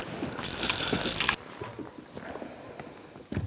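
Fly reel's click-and-pawl drag buzzing for about a second as a hooked trout pulls line off the spool, followed by a few faint clicks.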